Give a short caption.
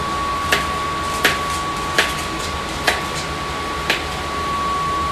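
Kitchen knife slicing through hot dogs onto a plastic cutting board.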